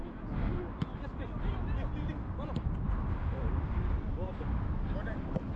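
Steady rumbling wind and movement noise on a body-worn action camera's microphone during an outdoor football match, with faint shouts from distant players and a single sharp knock about a second in.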